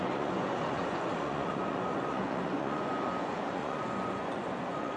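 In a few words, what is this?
excavator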